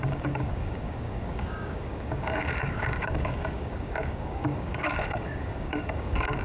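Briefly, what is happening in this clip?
Painted buntings pecking at seed and hopping on a wooden feeder board.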